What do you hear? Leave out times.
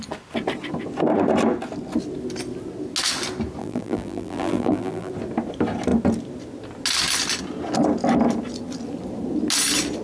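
Steel bar clamps clinking and clanking as they are handled, tightened and taken off.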